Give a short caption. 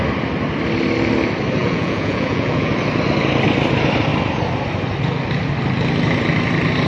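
Motorcycle engine running on the road, its pitch rising and falling as speed changes, under a steady rush of wind and road noise.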